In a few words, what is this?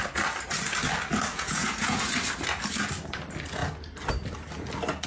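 dog eating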